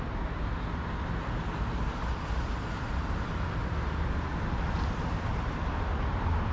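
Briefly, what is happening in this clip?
City road traffic at a junction: cars driving past with steady engine and tyre noise.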